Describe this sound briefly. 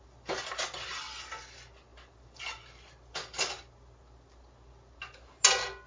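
A metal spoon scraping and clinking against a skillet and a foil baking pan in scattered, irregular strokes as meat sauce is spooned out.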